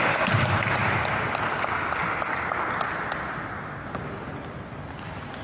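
Spectators applauding, the clapping fading away over the first few seconds, with scattered sharp clicks of table tennis balls struck and bouncing on the tables.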